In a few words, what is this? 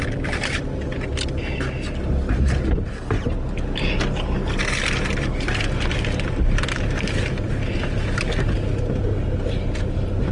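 paper wrapper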